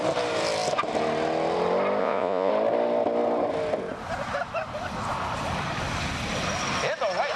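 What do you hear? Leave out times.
Twin-turbocharged 4.6-litre Ford Cobra V8 of a drag Mustang launching hard off the line and accelerating down the strip: the engine note climbs in pitch through the gears, breaking at each shift.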